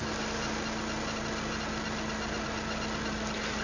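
Mercedes-Benz CLK (W208) engine idling, heard as a steady low hum.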